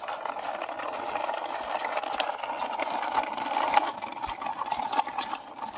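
Small plastic toy car pushed by hand along a rough, mossy wall top, its plastic wheels rolling and rattling in a steady grinding whir with small clicks.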